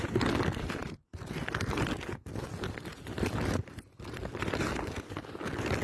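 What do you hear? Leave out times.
Rice grains and a woven plastic sack rustling and crunching as they are handled close to a phone's microphone.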